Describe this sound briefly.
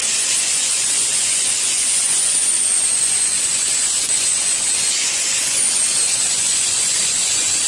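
Angle grinder with an abrasive disc cleaning a steel hammer head: a steady hiss with a faint high whine whose pitch wavers and shifts a few times.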